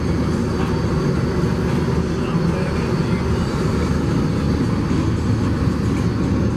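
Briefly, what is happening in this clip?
Case IH 105C tractor running, heard from inside its cab as a loud, steady mechanical din.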